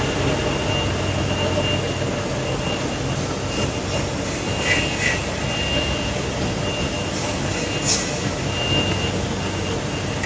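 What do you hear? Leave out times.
Steady foundry machinery noise with a low hum, broken by a few faint high beeps and a couple of brief clicks.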